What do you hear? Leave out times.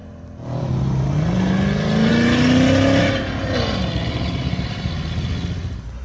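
Cars accelerating hard away from a car show.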